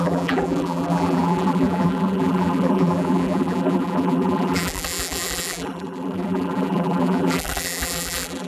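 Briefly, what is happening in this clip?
Welder arc crackling as a cut in a steel bracket is welded up, with two louder bursts.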